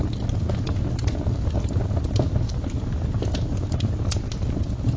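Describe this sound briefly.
Wood fire crackling in a fireplace.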